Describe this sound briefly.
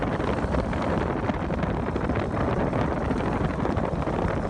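Modified Hero Honda Karizma's 223 cc single-cylinder engine running through a large aftermarket muffler as the bike is ridden along the road.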